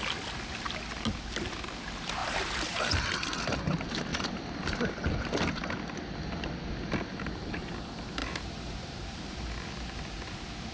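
Steady low rumble on the water around a fishing kayak, with a run of sharp knocks and clicks from gear being handled aboard, most of them between about one and six seconds in.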